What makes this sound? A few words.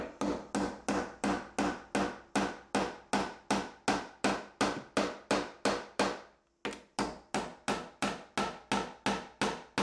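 hammer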